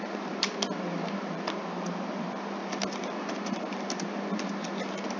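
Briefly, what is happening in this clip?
Typing on a computer keyboard: irregular keystroke clicks, a few sharper than the rest, over a steady background hiss and faint hum.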